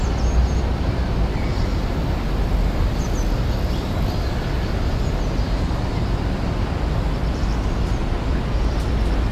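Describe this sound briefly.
Steady city street ambience: a low, even rumble of traffic with faint scattered chirps above it.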